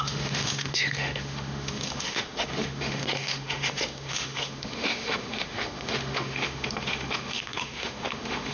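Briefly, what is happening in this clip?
Close-miked eating of a cheeseburger and fries: biting and chewing with a dense run of small, sharp wet mouth clicks throughout.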